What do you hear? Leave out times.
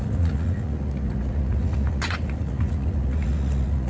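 Sharp plastic clicks and snaps as a Samsung smart TV remote's plastic casing is pried apart by hand, its locking clips releasing.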